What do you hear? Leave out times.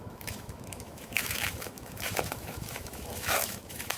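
Hands handling a cardboard product box and loose plastic shrink-wrap: soft rustling and small clicks.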